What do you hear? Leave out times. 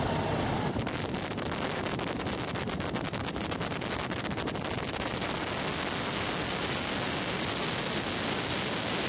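Biplane engine and propeller at takeoff power during the takeoff roll, heard from the open cockpit as a loud steady rushing noise.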